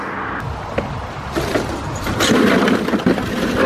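Old bricks and rubble tipped out of a wheelbarrow, clattering and knocking onto a pile of bricks. The clatter starts about one and a half seconds in and is loudest toward the end.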